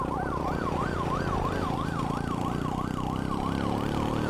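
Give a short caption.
Ambulance siren in a fast yelp.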